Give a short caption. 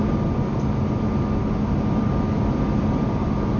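Steady cabin noise inside an Airbus A350-900 airliner descending on approach: an even rush of airflow and engine noise with a steady low drone and a fainter higher tone.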